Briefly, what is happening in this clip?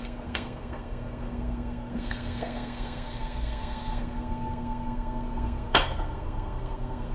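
Kitchen handling sounds.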